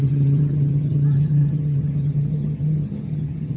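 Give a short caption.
A bee buzzing: a steady low drone that wavers in loudness.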